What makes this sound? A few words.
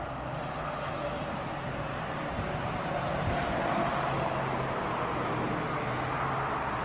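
diesel train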